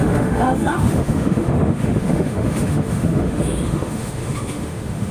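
Outdoor street market ambience: a dense murmur of voices and traffic noise, with one voice briefly heard about half a second in.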